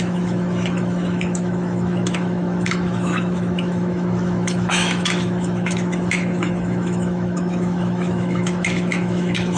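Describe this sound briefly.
Metal fork clicking and scraping against a ceramic bowl, with mouth and chewing noises from eating sliced mango dipped in vinegar and soy sauce, as scattered short sounds over a steady low hum.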